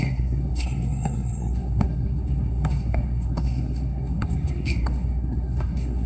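Tennis rally on a hard court: sharp pops of the racket strings striking the ball and the ball bouncing, recurring every second or so, mixed with short high squeaks of shoes on the court surface, over a steady low hum.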